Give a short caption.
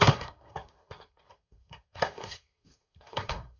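Stampin' Cut & Emboss Machine, hand-cranked, drawing its plates and a Timeworn 3D embossing folder through the rollers.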